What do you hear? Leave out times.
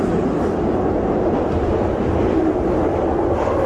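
London Underground train running, heard from inside the carriage: a loud, steady rumble of wheels on rails.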